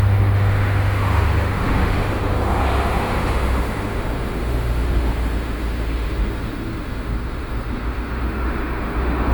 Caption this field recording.
Birdsong sound, Cicadas sound, Traffic Sound, Trains traveling through